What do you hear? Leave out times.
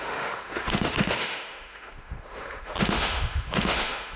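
Competition pistol fired in fast strings of shots, double taps and short volleys separated by brief pauses.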